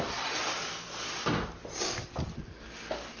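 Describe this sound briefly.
Sliding glass doors of a reptile enclosure being pushed shut, scraping along their track.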